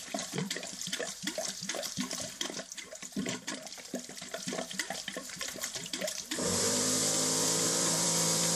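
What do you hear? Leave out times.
Sludge-laden water from a heating-circuit desludging hose gushing and splashing into a toilet bowl.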